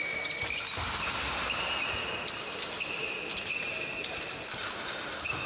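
Fencers' footwork thudding and stamping on the piste, with sharp metallic clicks of blades meeting during a bout. The loudest thump comes about half a second in.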